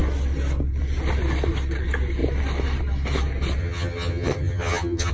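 A thin plastic bag of powdery starch being rubbed and crinkled between the hands, with scattered small crackles over a low steady hum.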